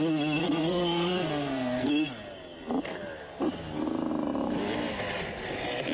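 Two-stroke off-road engine revving under throttle, its pitch wavering up and down; it eases off about two seconds in and picks up again a little over a second later.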